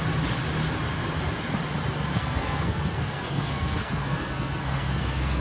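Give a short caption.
A pair of East Midlands Railway Class 222 Meridian diesel multiple units moving slowly through the station. Their underfloor Cummins diesel engines give a steady drone, with occasional wheel clicks over the pointwork.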